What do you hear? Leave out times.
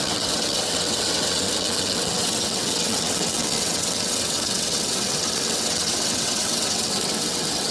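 Tractor-driven paddy thresher running: a steady, loud mechanical din of the spinning threshing drum and fan with the tractor engine under it, as rice straw is fed in and grain pours out.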